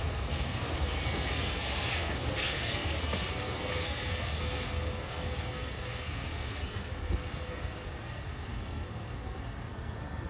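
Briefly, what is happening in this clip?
MARC commuter train pulling away: the rumble of its wheels on the rails fades slowly as it recedes.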